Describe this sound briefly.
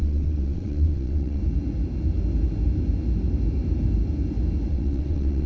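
Cabin noise of a jet airliner taxiing: a steady low rumble from the engines at low power, with a faint steady high whine.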